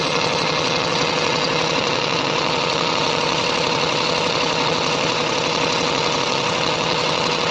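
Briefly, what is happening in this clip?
BharatBenz 2828CH truck's six-cylinder diesel engine running steadily.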